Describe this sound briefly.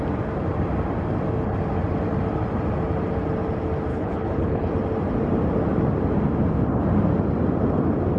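Boeing 767's twin turbofan engines at takeoff power as the airliner rolls down the runway, lifts off and climbs away.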